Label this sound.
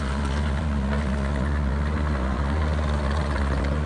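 diesel engine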